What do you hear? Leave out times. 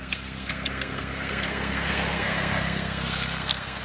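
A motor vehicle passing by.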